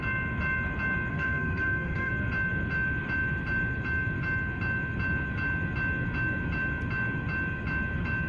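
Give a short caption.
Freight train of coal hopper cars rolling past with a steady low rumble of wheels on rail. Over it, the grade-crossing warning bell rings on without a break in quick, even strokes.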